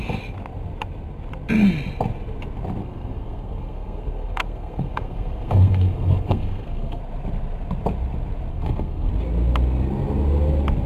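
Car cabin noise while driving on a wet road: a steady low rumble of engine and tyres, with scattered sharp clicks and a few heavier knocks.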